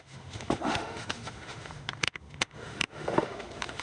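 Camera handling noise: scattered sharp clicks and knocks with rubbing and shuffling as the handheld camera is carried down and under the car.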